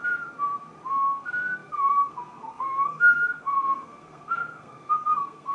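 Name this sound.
whistling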